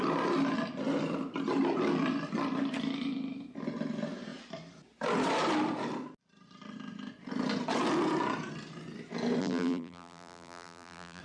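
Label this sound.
leopard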